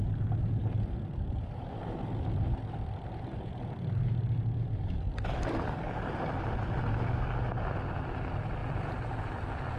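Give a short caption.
Mountain bike riding over rock.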